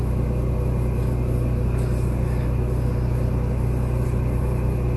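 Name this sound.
machine hum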